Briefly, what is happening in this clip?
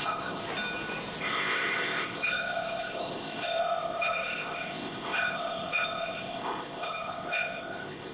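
Shay geared steam locomotive standing with steam hissing steadily.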